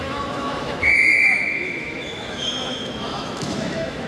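Referee's whistle blown once, a steady blast of about a second that starts the wrestling bout, followed by a shorter, higher-pitched whistle, over background voices.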